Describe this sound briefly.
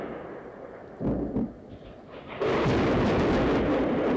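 Thunder in a thunderstorm with rain.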